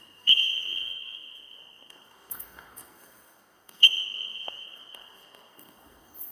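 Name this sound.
ringing tone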